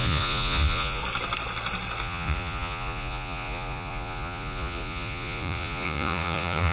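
Muffled underwater sound through a diving camera's housing: a rush of scuba exhaust bubbles that drops away about a second in, then a steady low water hiss with a few soft gurgles.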